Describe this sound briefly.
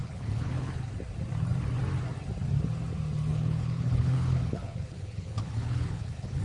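Motorcycle engine running under way, its note rising and falling as the rider accelerates and eases off, over a rumbling road noise.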